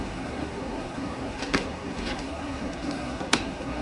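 A plastic toy basketball backboard being pressed onto a wall by hand, giving two short sharp clicks, one a little under two seconds in and one near the end, over a steady low hum.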